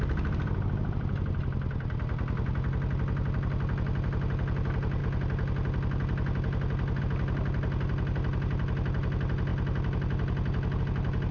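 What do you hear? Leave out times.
Kubota two-wheel hand tractor's single-cylinder engine being turned over by hand.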